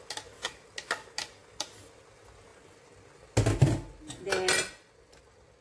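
Kitchen dishes and utensils clinking and knocking: a run of light sharp clicks, then a heavier knock and a short ringing clatter about three to four and a half seconds in.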